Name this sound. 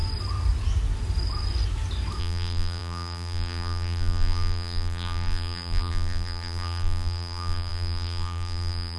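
insects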